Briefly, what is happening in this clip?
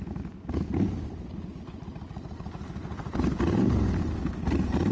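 Cruiser motorcycle engine running as the bike rides up and draws closer, growing steadily louder.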